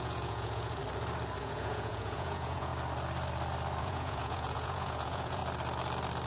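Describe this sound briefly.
Drag-racing Corvette's engine running steadily at the starting line.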